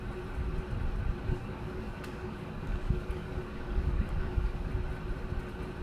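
Steady low background rumble with a faint constant hum underneath, plus a couple of faint clicks.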